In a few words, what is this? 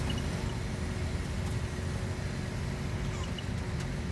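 vehicle interior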